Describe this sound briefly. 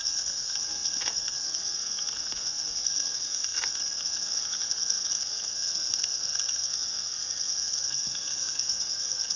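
Steady high-pitched chorus of insects.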